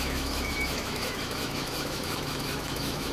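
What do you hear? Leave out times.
Stuart Victoria model horizontal steam engine running under steam: a steady hiss of steam with a fast, light mechanical patter from the running gear.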